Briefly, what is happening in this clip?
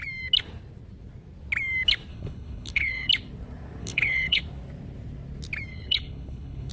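Tailorbird (prenjak kepala merah) calling loudly and insistently.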